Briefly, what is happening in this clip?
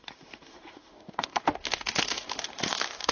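Trading-card hanger box packaging being torn open and handled.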